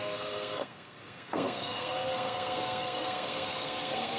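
2000 Honda Insight driver's-side power window motor and freshly greased regulator running the glass. It stops a little under a second in, then starts again with a sharp knock and runs on steadily at a slightly higher pitch.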